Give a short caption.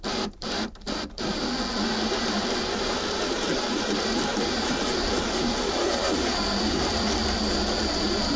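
A DeWalt cordless drill turning a step bit through the sidewall of a plastic storage tote to cut a 3/4-inch hole.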